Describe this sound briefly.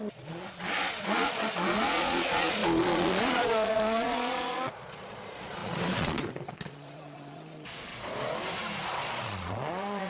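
Rally cars at full speed on a tarmac stage, engines revving hard and rising and falling in pitch through gear changes and lifts off the throttle. Several separate passes by different cars, each breaking off suddenly, with a quieter stretch late on.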